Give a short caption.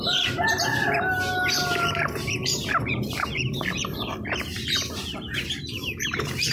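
A duck pecking and dabbling its bill in gravel and dirt: a quick, uneven run of small clicks and scratches.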